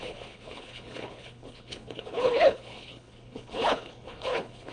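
A zipper on a Mystery Ranch Glacier backpack's top pocket being pulled shut in a few short, rasping pulls in the second half, after quieter rustling of the pack fabric as gloves are pushed into the pocket.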